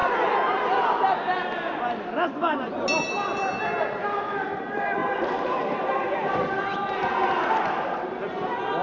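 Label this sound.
bell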